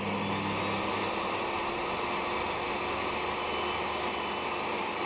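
Table saw running steadily, its blade cutting a length of timber into a thin strip.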